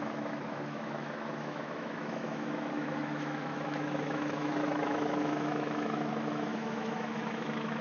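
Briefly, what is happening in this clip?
Helicopter flying overhead.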